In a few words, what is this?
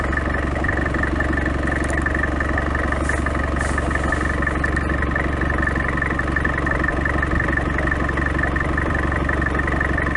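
vehicle engine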